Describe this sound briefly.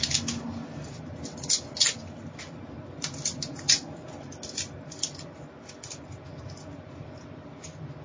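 Raw shrimp being peeled by hand over a basin of water: irregular sharp clicks and crackles of shells snapping and pulling off.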